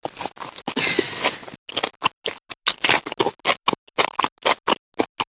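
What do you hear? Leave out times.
Close-up eating sounds at low level.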